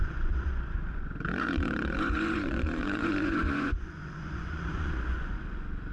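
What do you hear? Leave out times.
Suzuki motocross bike's engine revving up and dropping off again and again as it is ridden around a dirt track.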